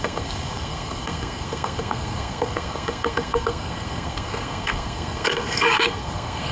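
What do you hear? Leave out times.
Scattered light metallic clicks and taps as a GY6 scooter engine's starter clutch and its gear are handled and turned on the crankshaft.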